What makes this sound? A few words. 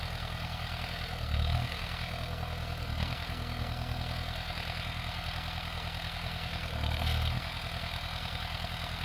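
bulldozer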